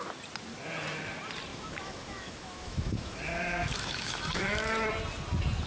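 Sheep bleating several times, with a short call about a second in and longer, wavering bleats in the second half.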